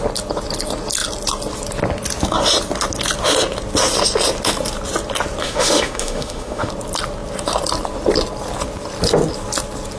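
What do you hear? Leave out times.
Biting and chewing of braised pig tail: a person's mouth working through soft, fatty meat, with irregular smacks and clicks spread through the chewing.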